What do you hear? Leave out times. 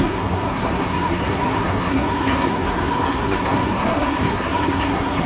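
Dubai Metro train car heard from inside.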